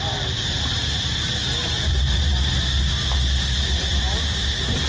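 Steady high-pitched drone of a forest insect chorus. A low rumble comes in about two seconds in, and there is a single short knock near the end.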